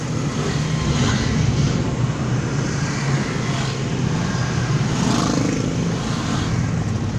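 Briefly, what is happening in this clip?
Road traffic heard from inside a moving car: a steady low engine hum and tyre noise.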